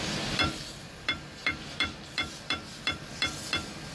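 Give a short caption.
Hammer blows on the steel sprocket of a Komatsu D37EX-22 bulldozer being knocked loose.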